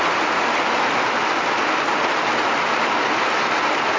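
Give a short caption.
Heavy rain from a summer cloudburst.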